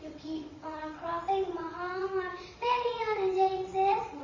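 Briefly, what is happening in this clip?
A young girl singing solo without accompaniment, in sung phrases with short breaths between them.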